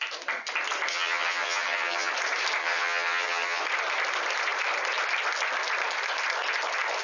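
Audience applauding: many hands clapping start just after the beginning, build within about a second, then keep up at a steady level.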